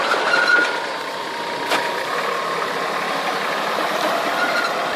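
Toyota Land Cruiser ute on Maxxtracks rubber track units, its engine running at low revs as it creeps forward on the tracks. A few brief high squeaks near the start and a sharp click about two seconds in.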